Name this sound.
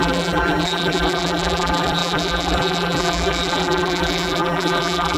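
surface grinder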